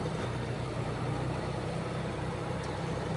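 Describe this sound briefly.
Komatsu crawler bulldozer's diesel engine running steadily.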